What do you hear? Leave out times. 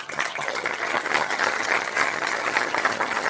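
Audience applauding.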